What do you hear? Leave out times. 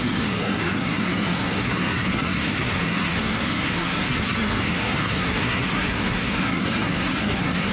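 Class 232 'Ludmilla' diesel locomotives hauling a full tank-wagon train.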